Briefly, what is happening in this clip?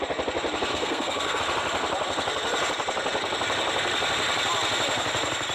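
Boeing Chinook HC6 tandem-rotor helicopter hovering low near the ground, its two rotors beating a rapid, even blade slap over a steady high turbine whine.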